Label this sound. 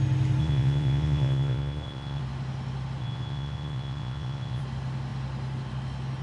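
fire truck engine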